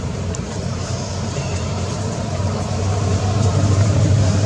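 Low, steady engine hum of a motor vehicle running nearby, getting louder about two and a half seconds in.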